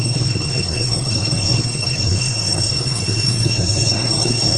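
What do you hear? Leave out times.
A steady low rumble of outdoor background noise.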